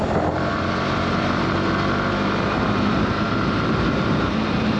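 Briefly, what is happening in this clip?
Sport motorcycle engine running at a steady cruise, with wind and road noise.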